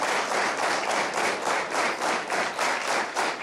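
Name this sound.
audience applause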